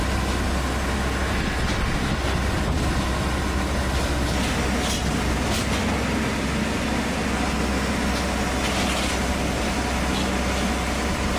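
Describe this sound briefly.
Large diesel engine idling steadily with a low, even drone.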